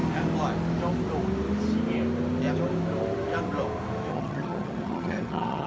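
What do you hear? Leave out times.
A motor vehicle engine running.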